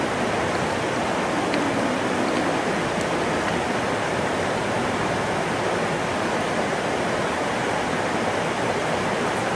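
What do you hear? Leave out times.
Creek water flowing with a steady, even rush.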